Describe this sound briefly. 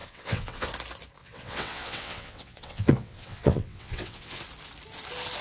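Clear plastic wrap crinkling as it is peeled off a puzzle board.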